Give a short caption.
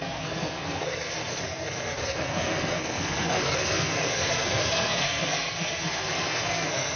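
A loaded freight train's boxcars and hopper wagons rolling past close by, their steel wheels running along the rails.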